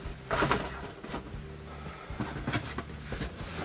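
Cardboard boxes and packaging being handled, rustling and knocking lightly, with a louder rustle about half a second in and a few sharp clicks near the end.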